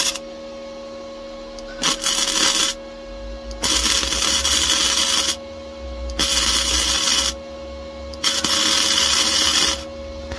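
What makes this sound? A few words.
MIG welder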